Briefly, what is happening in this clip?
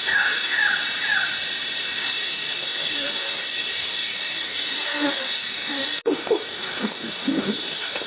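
Steady, high-pitched chorus of insects.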